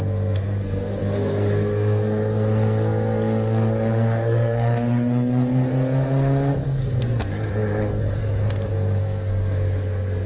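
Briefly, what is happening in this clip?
Mitsubishi Lancer Evolution's turbocharged 4G63 inline-four engine heard from inside the cabin while driving. The revs climb and drop back at several gear changes.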